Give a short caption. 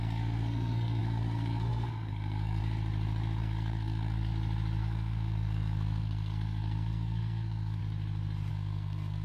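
Off-road vehicle engine running steadily at low revs.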